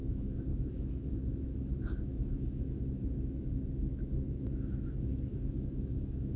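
Steady low rumble with a constant hum, typical of a vehicle engine running, heard from inside the cabin.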